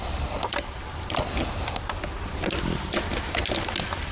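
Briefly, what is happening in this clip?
Fallow deer bucks' antlers clashing and clattering as they lock and push in a rutting fight, many sharp irregular clicks coming in quick clusters.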